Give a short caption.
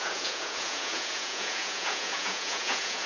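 Shower running: a steady hiss of spraying water.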